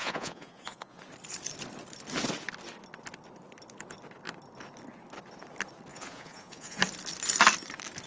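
A bunch of keys jangling and clicking in irregular bursts, with small handling knocks; the loudest burst comes about seven and a half seconds in.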